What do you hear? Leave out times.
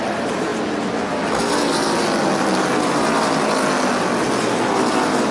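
Several NASCAR stock cars' V8 engines running past through a wet corner, their pitch rising and falling as they brake, shift and accelerate.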